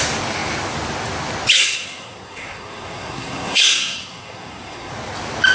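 Baby macaque giving three short, shrill squeals about two seconds apart, the last one shorter and more whistle-like, while its face is wiped with a tissue.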